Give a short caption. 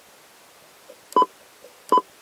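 Cobra 29 LX CB radio key tones.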